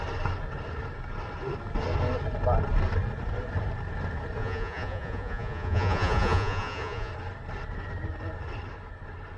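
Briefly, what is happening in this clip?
Motorcycle engine and wind noise heard on a helmet-mounted camera while riding.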